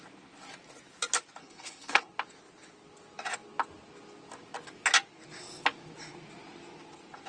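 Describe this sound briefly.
Irregular clicks and clatter of small hard objects being handled and set down.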